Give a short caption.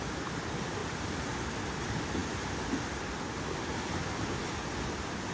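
A fast, high snowmelt river rushing steadily over rapids, a dense continuous roar of whitewater.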